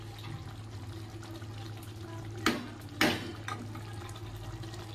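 Metal spatula knocking twice against an aluminium kadhai holding curry, two sharp clicks about half a second apart around two and a half seconds in, over a steady low hum and hiss.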